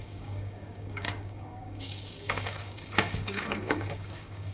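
Kitchen food-prep handling: a few light taps and clicks, most in the second half, over a soft steady hiss and a low hum.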